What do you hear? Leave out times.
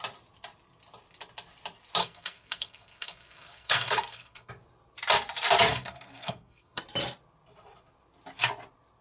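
Clicks, scrapes and crackling as a large 3D print is worked loose from an Ender 3 Pro's removable build sheet and pried off the bed.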